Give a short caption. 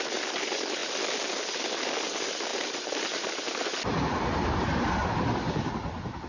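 Steady, loud rushing and crackling noise of a moving train, as heard from its open door or window.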